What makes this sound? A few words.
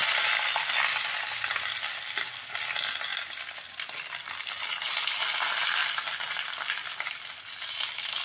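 sizzling food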